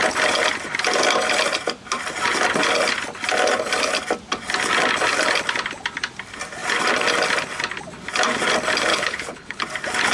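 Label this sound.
recoil starter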